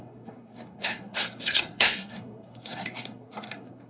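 Tarot cards being handled on a table: a series of short, irregular papery scrapes and swishes as a card is laid down and the next one is drawn from the deck.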